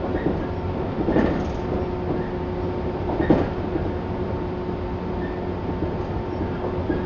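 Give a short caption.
Running sound of a 115 series 1000 subseries electric train, heard inside the motor car KuMoHa 115-1005: a steady drone with a constant whine as it runs at an even speed.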